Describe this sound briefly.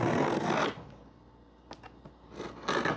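Ice auger's cardboard shipping box being opened by hand: scraping and rustling of cardboard and packing.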